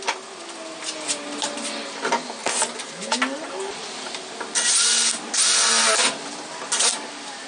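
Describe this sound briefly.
Workshop handling noise: irregular clicks, taps and knocks of small parts and tools being fitted to a car bonnet.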